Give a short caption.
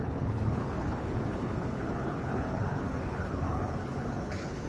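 Steady low rumbling background noise of a train station concourse picked up by a handheld camera on the move.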